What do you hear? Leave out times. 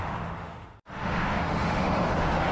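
Road traffic: cars passing one after another over a steady low engine hum.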